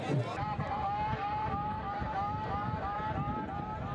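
A voice rapidly repeating a short pitched call, about two to three times a second, over a steady rumble of crowd and wind noise.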